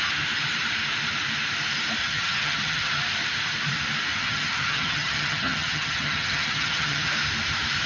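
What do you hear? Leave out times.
Heavy rain and wind of a thunderstorm, a steady hiss with a couple of brief ticks.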